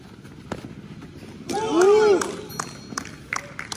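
A man's loud, drawn-out shout about two seconds in, rising then falling in pitch, followed by a few sharp clicks and knocks.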